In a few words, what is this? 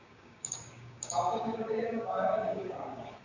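computer clicks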